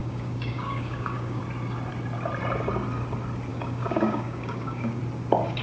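Liquid poured from a plastic measuring cup into a glass carafe, faintly filling the bottle. A sharp knock comes near the end.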